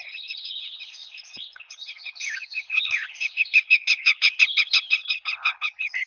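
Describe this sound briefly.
Red-wattled lapwing calling.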